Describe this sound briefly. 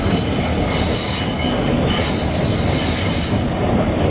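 A British Rail Class 317 electric multiple unit heard from inside the carriage, running over curving track with a steady rumble of wheels on rails. Short, high-pitched wheel squeals come and go throughout as the wheels grind through the curves.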